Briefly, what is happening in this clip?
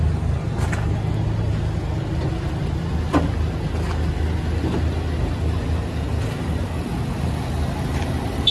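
A 2015 Chevrolet Silverado 2500 HD's 6.0-litre gas V8 idling steadily, a low even hum.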